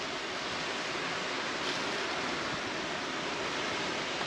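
Steady rushing noise of wind and surf, with no distinct events.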